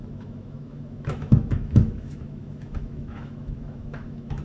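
A few light knocks and clicks as a fridge freezer's door is fitted back onto its bottom hinge pin, the sharpest two near the middle, over a steady low hum.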